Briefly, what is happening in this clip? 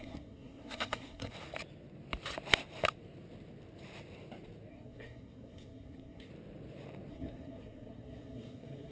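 GoPro Hero 2 camera being handled and fitted to the body.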